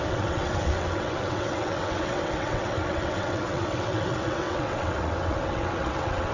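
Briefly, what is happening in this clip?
Steady jet engine noise of a military cargo aircraft on the ground: a loud continuous hum and whine.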